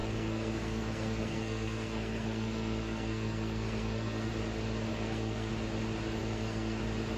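Steady electrical hum made of several fixed low tones over a faint even hiss, unchanging throughout.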